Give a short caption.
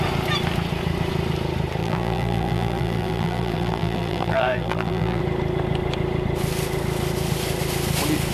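Subaru WRX's turbocharged flat-four engine as the car drives up and slows.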